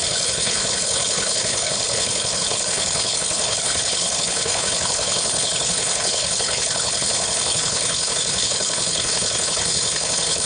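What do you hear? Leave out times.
Stuart Models S50 model mill engine running on compressed air, giving a steady, even beat of exhaust puffs and light mechanical clatter from the crank and crosshead. Its valve timing is set for slightly earlier admission just before top dead centre, which cushions the moving parts so it runs smoothly.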